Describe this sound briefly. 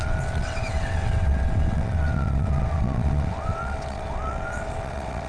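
A distant siren wailing, its pitch rising, holding and falling several times, over a low rumble and a steady hum.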